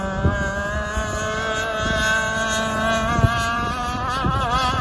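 Enforcer Stingray RC hydroplane running flat out across the water, its motor giving a steady high whine that climbs a little and then drops near the end as the throttle comes off. Wind buffets the microphone with low rumble and a few thumps.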